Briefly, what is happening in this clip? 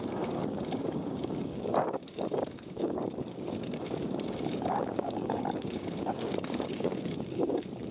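Mountain bike descending a rocky dirt downhill trail at speed: tyres rolling over dirt and loose stones, with short rattles and knocks from the bike over bumps, under a steady rush of wind on the microphone.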